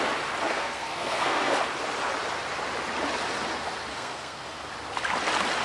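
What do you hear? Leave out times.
Sea waves washing in.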